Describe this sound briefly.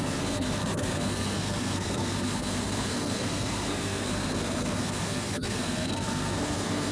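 Continuous bleaching range for textiles running: a steady, dense machinery noise of motors, rollers and steam, with a thin steady high tone over it and a few faint clicks.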